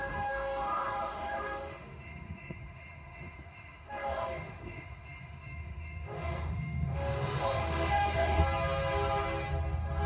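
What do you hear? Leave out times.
EMD SD70MAC locomotive's air horn sounding the grade-crossing signal.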